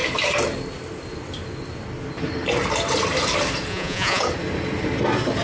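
Water poured in a stream from a steel bowl into a pressure pan of carrot juice, splashing into the liquid, with several short, sharper bursts along the way.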